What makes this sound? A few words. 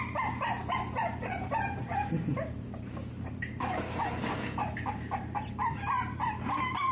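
puppy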